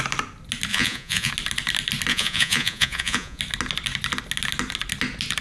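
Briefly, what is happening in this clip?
Steady fast typing on a custom mechanical keyboard with lubed, filmed Cherry MX Black linear switches in a top-mounted full aluminium plate with no foam dampening, under GMK ABS keycaps: a dense stream of keystroke clacks, broken by a few brief pauses.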